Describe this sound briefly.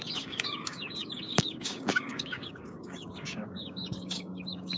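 A flock of young chicks peeping continuously, many short high chirps overlapping, with a few sharp knocks among them.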